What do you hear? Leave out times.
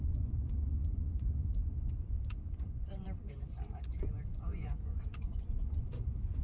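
Steady low rumble of a car's tyres and engine heard from inside the cabin while driving on a country road.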